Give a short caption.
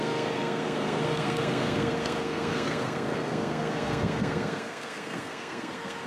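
Small utility vehicle's engine running steadily.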